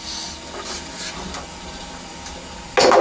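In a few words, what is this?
projector case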